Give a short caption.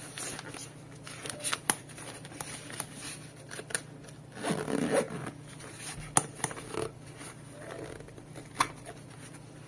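Zippers on a waist bag being pulled open and shut, with scattered small clicks and scrapes as the bag is handled.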